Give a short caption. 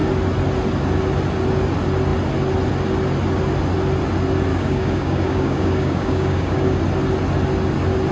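JNR EF81 electric locomotive standing still, its auxiliary equipment running in a steady drone with a few held tones over a rushing noise.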